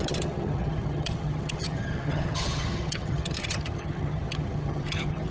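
Scattered light clicks and taps of metal tools and valvetrain parts being handled on an engine's cylinder head, with a short scrape about two seconds in.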